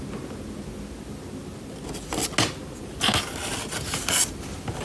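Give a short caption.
Origami paper being folded and creased by hand: crisp rustles, crinkles and sharp snaps as folds are pressed.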